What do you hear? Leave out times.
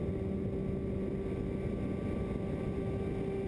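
Great Planes Edge 540 RC model airplane's motor and propeller running steadily at an even pitch, heard from a camera mounted on the plane, with wind rushing over the microphone.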